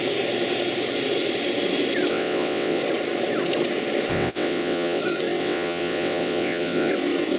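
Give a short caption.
Northern cardinal nestlings begging at the nest.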